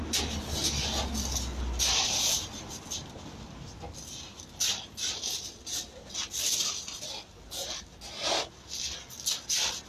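Feet shuffling and stepping on loose gravel, a string of short, irregular crunches and scrapes.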